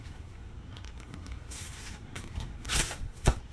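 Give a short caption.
Paper trading-card pack wrappers rustling and tearing as box-topper packs are pulled out and opened by hand, in several short bursts over a steady low hum.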